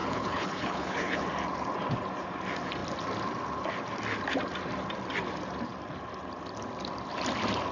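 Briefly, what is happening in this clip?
Water sloshing and lapping against a drifting boat's hull under a steady hiss, with a faint steady hum, while a conventional fishing reel is cranked to bring a fish up; a few light clicks.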